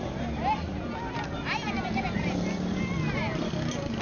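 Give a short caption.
Crowd of marchers talking and calling out over one another, with motorcycle engines running among them.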